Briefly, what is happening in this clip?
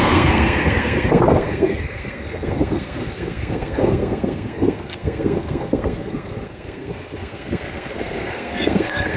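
Street ambience: vehicles passing on the road and people's voices, swelling louder a couple of times as traffic goes by.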